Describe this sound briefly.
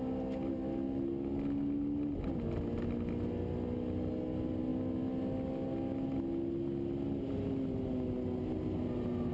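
Honda S2000's inline-four engine under hard track driving, heard from inside the cabin.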